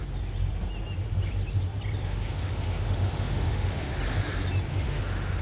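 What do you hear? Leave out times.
Rural outdoor ambience: a steady low rumble with a few faint, short bird chirps scattered through it.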